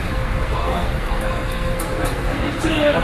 Pingtung Station, Taiwan - Taxi seating area
Outside the station, Taxi seating area